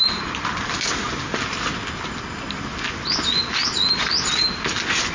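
A small bird chirping: two short high notes at the start, then a run of four like them about three seconds in. A few faint clicks are heard over a quiet background.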